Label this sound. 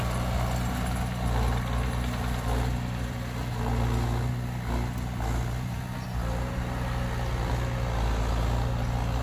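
diesel engine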